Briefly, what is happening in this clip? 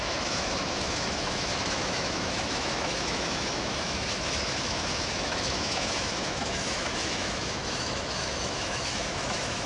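Freight train wagons rolling past at close range: a steady, loud noise of steel wheels running over the rails.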